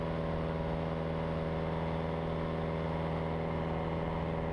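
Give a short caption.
Paramotor engine running steadily in flight.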